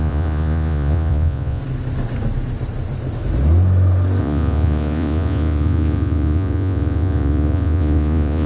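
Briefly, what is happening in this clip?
Motorboat engine running steadily, with water and wind noise.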